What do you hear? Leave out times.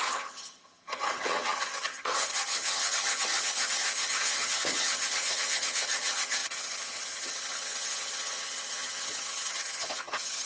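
A stiff-bristled brush scrubbing a rusty die-cast model car's body and chassis clean in foamy cleaning solution: rapid rasping strokes of bristles on metal.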